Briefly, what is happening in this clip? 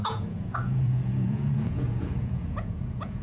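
Chukar partridge calling.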